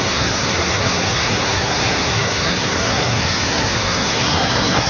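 Niagara's Horseshoe Falls: a steady, even rush of falling water.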